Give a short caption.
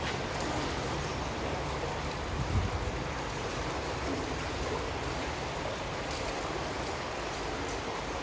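Small woodland brook flowing, a steady rush and trickle of water, with a few faint knocks.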